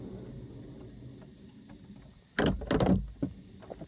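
A few loud knocks and handling thumps about two and a half seconds in, as if the camera is bumped and moved, after a stretch of low steady background noise while a man drinks from a glass beer bottle.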